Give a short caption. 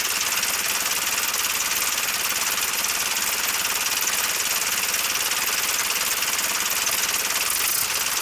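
Tractor engine running steadily with a fast, even knocking pulse, loud throughout.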